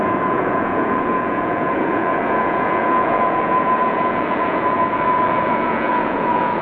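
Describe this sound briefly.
Boeing 777-281(ER) airliner's jet engines spooling up to takeoff thrust.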